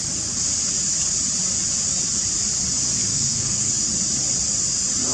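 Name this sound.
insects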